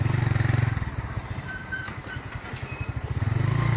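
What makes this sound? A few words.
engine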